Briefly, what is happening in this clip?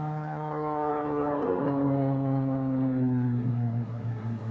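Aerobatic race plane's piston engine and propeller droning overhead.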